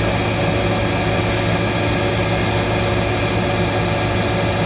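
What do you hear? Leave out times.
Steady mechanical hum made of several constant tones, from machinery running in the workshop.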